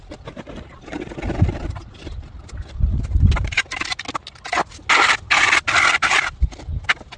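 Hand tools scraping and rubbing over cement render in a series of irregular strokes, including a hand float worked across the wall surface. The strokes get louder about four to five seconds in, and the sound stops abruptly near the end.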